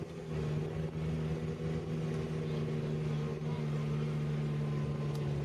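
Engine of a motor vehicle driving along a dirt vineyard track at a steady pace, with an even drone that holds one pitch, over tyre and road noise.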